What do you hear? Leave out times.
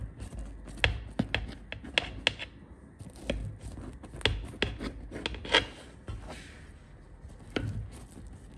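A knife cutting through hot, freshly baked cheesy bread: rasping strokes through the crust with irregular sharp clicks.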